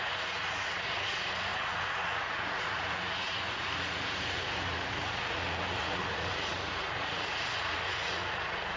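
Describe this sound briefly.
AgustaWestland AW139 twin-turbine helicopter running on the ground with its rotors turning, holding a steady high turbine whine over the beat of the rotor before lift-off.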